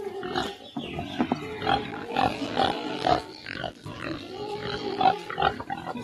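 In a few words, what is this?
pig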